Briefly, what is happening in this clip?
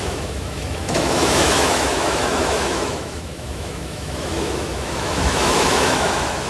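A snowboard sliding and scraping across the moving carpet of an indoor revolving ski slope, the noise swelling and fading with each turn, over a low steady hum.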